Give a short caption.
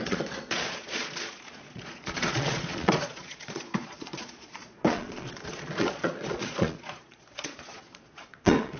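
Clear plastic packaging bags crinkling and rustling in irregular bursts as they are handled.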